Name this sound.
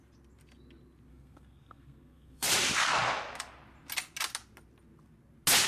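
rifle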